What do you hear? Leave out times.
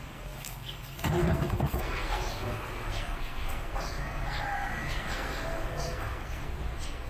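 A white plastic drum and its lid being handled.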